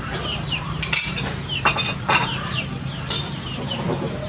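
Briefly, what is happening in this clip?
Chickens clucking, with many short falling chirps and scattered sharp clicks and clinks.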